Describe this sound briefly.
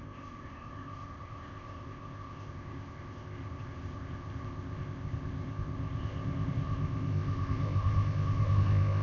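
Freight train approaching and passing at speed.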